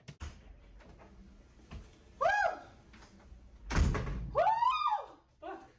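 A door opening with a sharp click, then a loud bang as it shuts about four seconds in. Two short high-pitched calls rise and fall in pitch, one about two and a half seconds in and one just after the bang.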